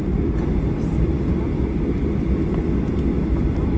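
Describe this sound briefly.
Cabin noise of a Boeing 737-800 taxiing, heard from inside the cabin: a steady low rumble from its CFM56-7B engines at taxi power and its wheels rolling on the taxiway.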